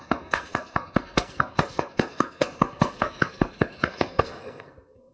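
Fingertips tapping steadily on the body at the under-arm EFT tapping point, about four to five light taps a second, stopping about four seconds in.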